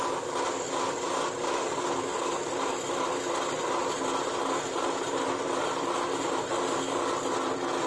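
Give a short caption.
Bench drill press running, its 20 mm Forstner bit boring a flat-bottomed hole into a block of solid wood: a steady motor tone with a fast, even pulsing from the cut.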